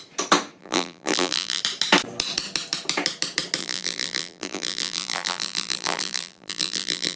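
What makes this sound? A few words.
chisel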